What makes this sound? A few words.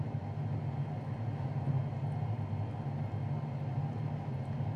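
plastic wrapper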